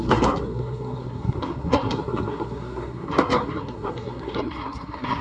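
Mini excavator's engine running steadily while its bucket scrapes through loose stones, with sharp clattering knocks of rock about half a second in, at two seconds, and around three and a half seconds.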